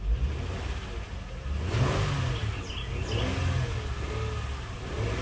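2006 Honda Odyssey's V6 engine revved in reverse gear, the revs climbing about two seconds in and then rising and falling, while the automatic transmission barely grabs. The transmission is slipping and has failed, which the mechanic puts down most likely to a clogged transmission cooler-line filter.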